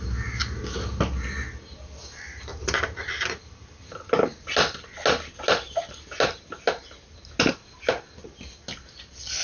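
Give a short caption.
Gear-shift linkage parts being handled and washed: a string of about a dozen sharp clicks and knocks at uneven spacing.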